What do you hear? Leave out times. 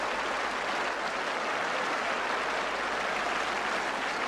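A large theatre audience applauding steadily after the punchline of a comic poem.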